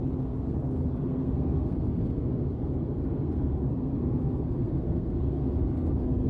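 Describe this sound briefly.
Steady low rumble of tyres and engine heard inside the cabin of a tenth-generation Honda Civic cruising at highway speed.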